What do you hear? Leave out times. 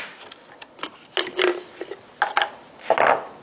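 Flat-blade screwdriver prying the plastic cell caps off a serviceable car battery: about half a dozen separate plastic clicks and knocks, two of them with a short scrape.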